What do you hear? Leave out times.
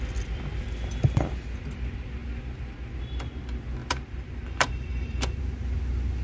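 Car keys jingling.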